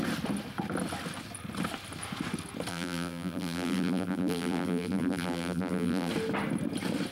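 Chopped raw broccoli, carrot and potato being tossed by hand in a stainless steel tray: a continuous irregular clatter and rustle of vegetable pieces tumbling against the metal.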